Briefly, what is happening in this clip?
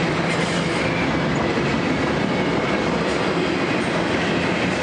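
Loaded double-stack container well cars of a BNSF intermodal train rolling steadily past: a continuous rumble and clatter of steel wheels on the rails.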